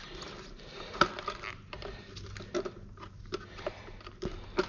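Scattered small clicks and scrapes of a screwdriver prying at the plastic retaining clips of a fuel pump module's housing, with gloved-hand handling noise. One sharper click about a second in.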